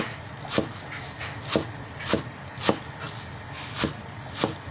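Knife chopping spring onions on a wooden cutting board: evenly paced knocks of the blade against the board, about two a second, over a low steady hum.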